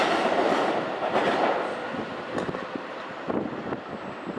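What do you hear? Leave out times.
Keihan electric commuter train running through the station: a steady rumble of wheels on rail with clacking over rail joints and a whine whose pitch slowly shifts.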